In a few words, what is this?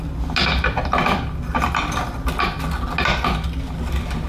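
guitar bridge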